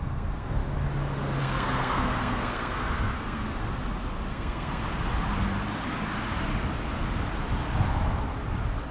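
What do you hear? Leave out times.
Wind rushing over an action-camera microphone while riding a bicycle, with road traffic swelling and fading several times as vehicles pass.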